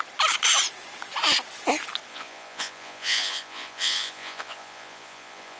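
Young baby making a short, sharp burst of sound about half a second in, then two brief falling coos and a few soft breaths.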